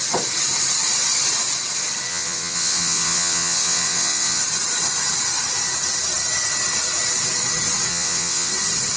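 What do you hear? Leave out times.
Band saw in a sawmill running and ripping mahogany, a steady high hiss. There are a few short knocks from the timber being handled.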